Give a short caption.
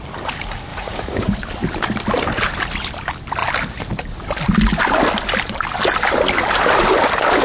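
Hands digging and sloshing through shallow muddy water and soft mud, with many small splashes and drips.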